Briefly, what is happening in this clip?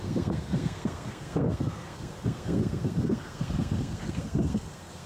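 Wind buffeting the microphone.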